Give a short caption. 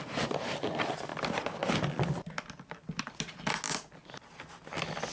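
A foam boot liner being pushed into a plastic telemark ski boot shell and worked into place: fabric rubbing and scraping against the plastic, with a few sharp knocks.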